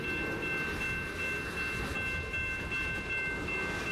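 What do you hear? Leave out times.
Freight train of covered hopper cars rolling past a grade crossing: a steady low rumble of wheels on rail with scattered clicks. Over it, steady high tones from the grade-crossing warning bell run throughout.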